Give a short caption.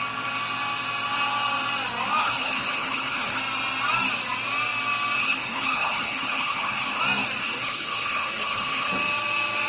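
Brushless DC motor and its driver whining, a stack of steady high tones. Several times the pitch sweeps briefly up and back down as the speed and angle controllers swing the long pole to a new target angle and hold it there.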